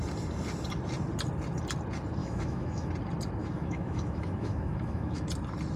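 A person chewing a mouthful of poke bowl, with small scattered mouth clicks, over a steady low background hum.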